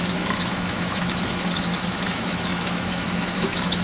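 Lobster stock pouring steadily from a stainless steel pot into a cheesecloth-lined strainer, a continuous liquid splash. A steady low hum runs underneath.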